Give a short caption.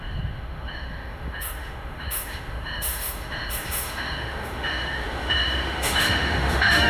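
Passenger train of Siemens Venture coaches approaching and passing close by: wheels on rail rising from a faint approach to a loud rumble, with sharp clicks from the rails early on the approach.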